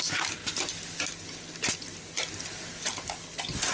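Dog chewing and smacking its jaws to work loose toffee stuck in its teeth: faint, irregular wet clicks and smacks, several spread over the few seconds.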